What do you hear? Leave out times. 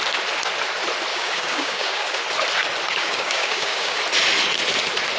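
Hot oil sizzling and a wood fire crackling as chopped garlic fries in a pan and a whole fish roasts over the open flames: a dense, steady hiss full of fine pops.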